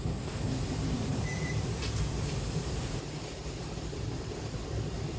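Steady low rumble and hum inside an E2-class tram, barely moving, with a short faint high beep about one and a half seconds in.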